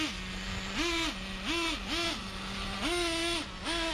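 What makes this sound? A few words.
RC nitro engine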